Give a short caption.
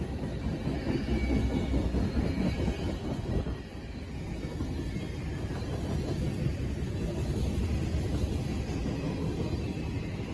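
Railroad cars rolling past at close range: a steady, loud rumble of steel wheels on the rails, with a faint high wheel squeal over it.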